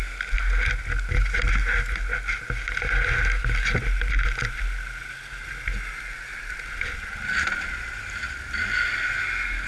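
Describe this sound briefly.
Knocks and bumps on the microphone over a snowmobile's 800 two-stroke engine idling.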